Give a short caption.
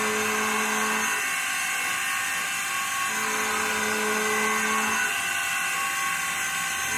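CNC router spindle and end mill side-milling a 304 stainless steel plate.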